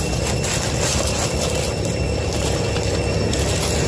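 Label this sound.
rumble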